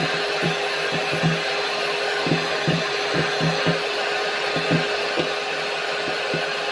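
Kenwood 250-watt electric hand mixer running steadily, its twin beaters whisking egg whites into foam, with irregular soft knocks throughout.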